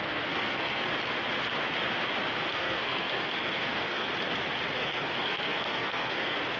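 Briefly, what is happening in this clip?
Heavy rain falling steadily, spattering on the pavement and the wet street.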